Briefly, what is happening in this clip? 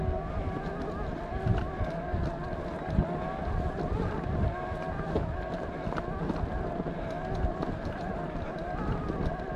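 Electric mountain bike's motor whining steadily as the rider pedals along a dirt trail, with tyres rolling on gravel and scattered clicks and rattles from the bike. There is low wind rumble on the camera microphone.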